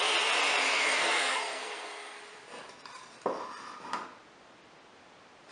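Table saw coasting down after being switched off, its blade whine falling steadily in pitch and fading over about two seconds. Then two light wooden knocks as the box is handled and set into the plywood spline jig.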